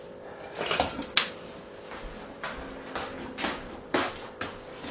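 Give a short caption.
Kitchen utensils being handled: a scatter of short clinks and knocks from cutlery, a drawer and dishes.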